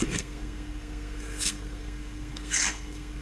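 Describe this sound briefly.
Pokémon trading cards handled in the hands, faint: a few brief soft swishes and flicks as cards are slid off the front of the stack.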